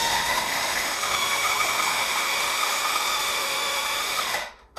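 Food processor motor running, chopping slices of peeled fresh ginger down to a fine mince. It stops briefly near the end and starts again.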